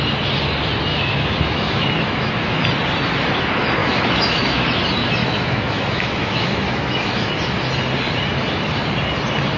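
Outdoor city-street ambience: a steady hum of distant traffic with small birds chirping faintly, most between about two and a half and five and a half seconds in.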